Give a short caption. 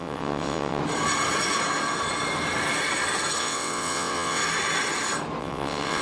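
Turning gouge cutting into a spinning wooden blank on a lathe.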